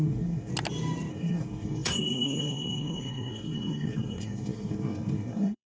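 Steady low vehicle rumble, with a couple of faint clicks about half a second in and a single sharp metallic clink about one and a half seconds in that rings on with clear tones for about two seconds. All sound cuts off abruptly near the end.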